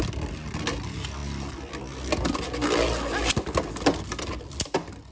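Beyblade Burst spinning tops (Hasbro Pro Series Valtryek against Achilles) spinning in a plastic stadium just after launch, a steady grinding whir of metal and plastic on the arena floor broken by many sharp clicks and knocks.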